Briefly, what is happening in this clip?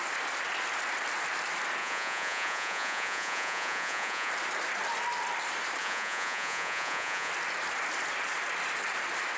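Audience applauding steadily, with a few short calls rising above the clapping now and then.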